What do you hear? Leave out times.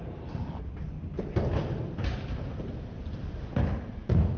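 Skateboards rolling on indoor ramps, with a string of sharp clacks and thuds at irregular intervals as the boards pop, hit the ramp edges and land.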